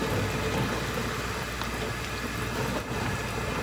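Thick miso soup heating in an aluminium pot on a gas burner as it is brought to a boil: a faint steady hiss with soft bubbling, and a few light taps of a metal ladle stirring in the pot.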